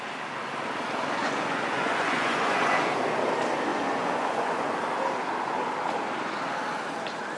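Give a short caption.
Road traffic noise: a vehicle passing.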